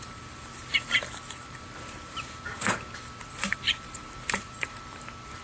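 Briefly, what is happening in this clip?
Hens pecking at food in a plastic tub: a few sharp, irregular taps of beak on plastic.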